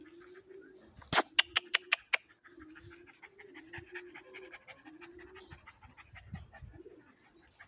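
A small white Pomeranian yapping: a quick run of six sharp yaps, about five a second, around one and a half seconds in. A faint wavering low call and light ticking go on beneath it the rest of the time.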